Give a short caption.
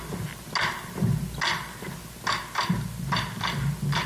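Footsteps of marching band members on a wooden stage.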